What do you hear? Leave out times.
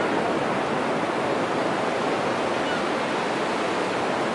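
Low surf breaking and washing up a flat sand beach, a steady hiss of water.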